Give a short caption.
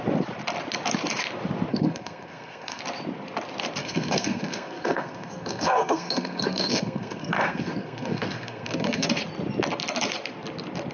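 Irregular light metallic clicks, clinks and knocks of hand tools working on a burnt three-phase electric motor's stator while its copper windings are stripped out.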